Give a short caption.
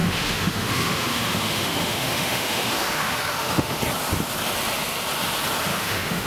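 Heavy thunderstorm rain and wind beating on a moving car, heard from inside the cabin, with wind noise on the microphone. A steady loud rush with frequent short hits.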